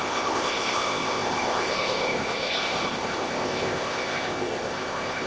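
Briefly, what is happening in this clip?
London Air Ambulance MD 902 Explorer helicopter climbing away overhead after take-off: steady rotor and turbine noise with a high whine held over it.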